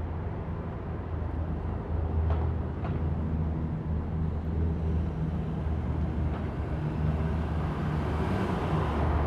North Dock, Dublin, Ireland - Mayor Street Lower
Quiet and peaceful evening start on Saint Patrick's day. The small amount of vehicles let the ear to pay attention to many other sound sources that coexist along the street. This is the soundwalk's final stop on my visit to Dublin.
You can listen the rest of it on the link below.